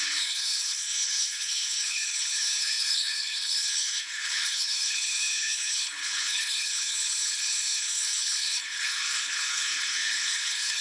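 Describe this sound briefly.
Small bench grinder with a diamond wheel running while the brazed carbide tip of a lathe parting tool is ground against it: a steady motor hum under a loud high grinding hiss. The hiss breaks off for short moments several times as the tool is lifted off and set back on the wheel.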